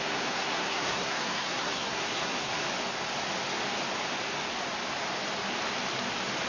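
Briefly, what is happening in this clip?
Heavy rain pouring steadily onto wet ground, an even hiss of the downpour.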